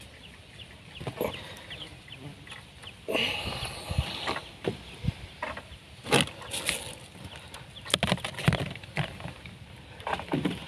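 Irregular knocks, clicks and rustling as a freshly caught fish and the fishing gear are handled on a wooden footbridge: the landing net and the sack are bumped and the fish is put away.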